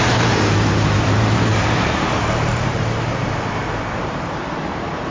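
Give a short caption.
Road traffic going by.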